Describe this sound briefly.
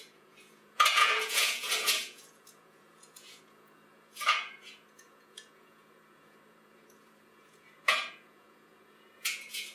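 Metal clinks and clatter of a steel rod and hand tools being handled on a slatted steel workbench.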